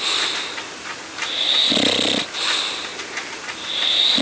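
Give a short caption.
English bulldog snoring in its sleep.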